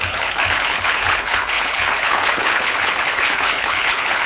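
Live audience applauding, with a few low thumps in the first two seconds.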